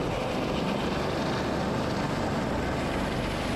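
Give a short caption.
Loud, steady in-flight noise of a U.S. Coast Guard MH-65 Dolphin helicopter heard from aboard: rotor and turbine engines running without let-up.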